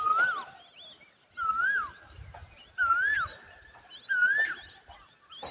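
Common babbler nestlings and adult calling at the nest. A clear whistled note that rises then falls is repeated four times, about every second and a half, with thin high chirps in between.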